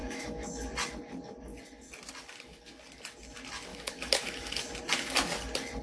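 Snack bag crinkling and rustling in scattered little clicks as a hand digs into it, over a faint steady hum.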